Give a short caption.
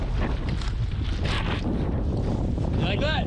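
Wind buffeting the microphone, a steady low rumble.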